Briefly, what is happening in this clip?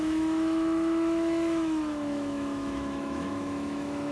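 Chevrolet Corvette V8 driven hard with tires squealing. First its pitch rises and falls in a drift.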